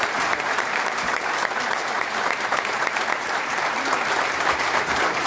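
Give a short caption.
A large audience applauding in a hall.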